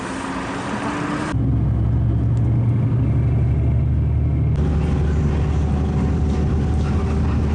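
Street traffic at a bus stop, then, about one and a half seconds in, a steady low engine rumble heard from inside a moving city bus.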